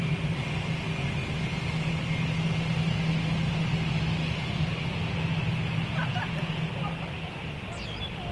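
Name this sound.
jet airliner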